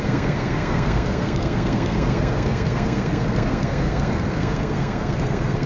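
Steady road and engine noise heard inside a car's cabin while it drives along a paved road, an even low rumble with hiss over it.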